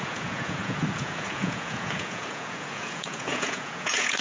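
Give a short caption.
A mountain bike rolling over a dirt trail, its noise growing louder as it approaches, with a few sharp clicks.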